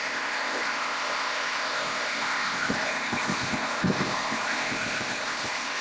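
Leaf blower running steadily: a loud, even rush of air with a steady hum under it. Two soft knocks come about three and four seconds in.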